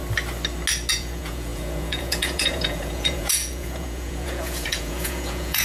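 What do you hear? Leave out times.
Kitchen-counter handling sounds: scattered sharp clicks and knocks of a pepper mill, bowl and glass jars being picked up and set down on tile.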